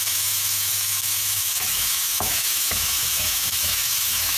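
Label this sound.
frying food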